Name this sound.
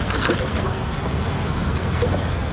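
ambient noise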